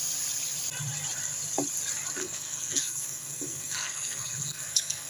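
Chicken pieces frying in oil in a metal wok, a steady low sizzle, with a few light knocks of a wooden spatula against the pan.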